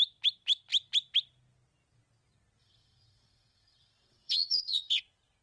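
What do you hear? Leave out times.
Green leafbird (cucak ijo) lure call.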